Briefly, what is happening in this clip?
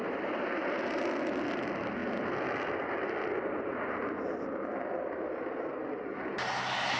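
F-22 Raptor's twin F119 turbofans running in afterburner, a loud rushing roar whose high end fades as the jet pulls away.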